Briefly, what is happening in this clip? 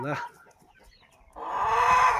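Chickens calling.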